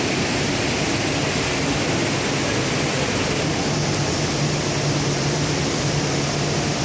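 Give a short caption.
KS-160A yarn covering machines running: a steady dense whir and hiss of many spindles turning.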